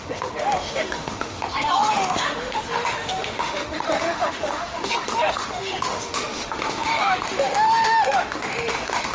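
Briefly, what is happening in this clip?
Scattered sharp pops of pickleball paddles hitting plastic balls on several courts at once, over background voices of players and onlookers talking.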